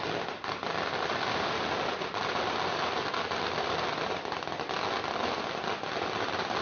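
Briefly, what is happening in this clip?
A Conde sawa, a 5,000-round firecracker string, going off in a loud, continuous rapid-fire crackle of bangs without a break.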